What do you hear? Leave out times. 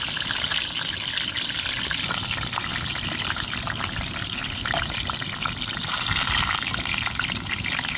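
Vegetable slices frying in hot oil in a shallow pan over a wood fire.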